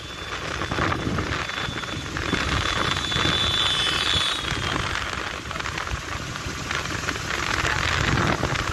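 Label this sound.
vehicle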